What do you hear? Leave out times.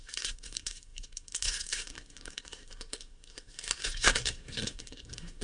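Foil trading-card pack being torn open and crinkled by hand.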